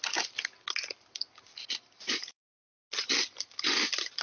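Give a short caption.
Chips being crunched and chewed close to the microphone.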